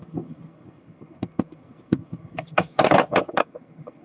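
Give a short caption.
Scattered clicks and taps of typing on a computer keyboard, irregular.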